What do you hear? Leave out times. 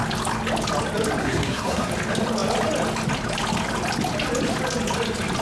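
Water from a stone courtyard fountain splashing and trickling steadily.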